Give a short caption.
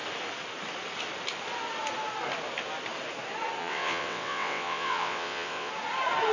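Echoing indoor pool: a steady wash of swimmers splashing under the noise of spectators.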